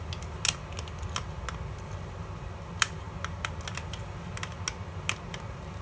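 Irregular light clicks and ticks, a dozen or so, from a small hand screwdriver driving tiny screws into a plastic scale-model engine assembly as the parts are handled.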